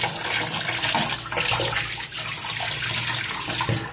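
Kitchen tap running, the stream splashing onto a slotted skimmer being rinsed in a stainless steel sink. The splashing dies down about four seconds in.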